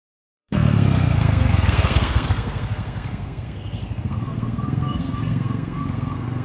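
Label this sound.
motorcycle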